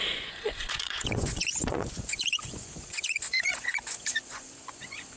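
Wild parrots, crimson rosellas and rainbow lorikeets, give many short chirping calls while they crowd around a person being hand-fed, with wing flutters and knocks as they land on his arms. The louder knocks come about one and a half seconds in and near the end.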